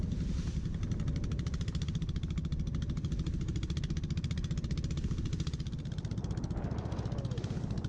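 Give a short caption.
Small wooden motorboat's engine running steadily at cruising speed, with water splashing off the hull.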